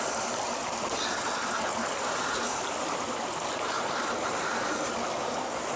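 Shallow rocky woodland stream running, a steady rush of water over stones.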